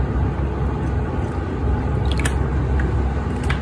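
Water poured from a plastic jug through a funnel into a plastic bottle, a soft steady trickle, with a few light clicks of plastic handling in the second half.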